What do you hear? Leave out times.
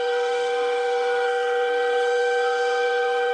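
Decot Red Arrow Model 12 mechanical outdoor warning siren sounding its steady alert signal during a test: a loud, held tone made of several pitches at once, with no rise or fall in pitch.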